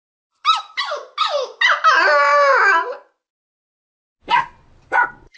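A small dog, a miniature pinscher, gives three short falling yips and then a long, wavering whine lasting over a second. Three more brief sounds follow near the end.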